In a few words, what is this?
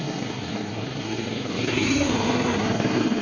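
road traffic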